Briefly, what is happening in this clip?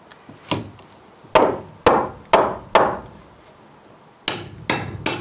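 Hammer blows on a steel pry bar, driving it into old barn wood. The sharp strikes come in quick groups of three to six with short pauses between, some with a bright metallic clink.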